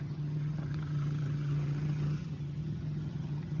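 A steady low rumble, unbroken and fairly loud, with a faint hiss above it for a second or so partway through.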